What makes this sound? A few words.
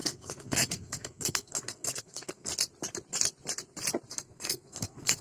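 buffalo hooves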